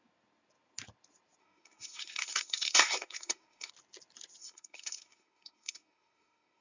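A foil trading-card pack wrapper being torn open and crinkled, the loudest part about one and a half to three and a half seconds in, after a single click. Lighter scattered clicks and rustles of cards being handled follow.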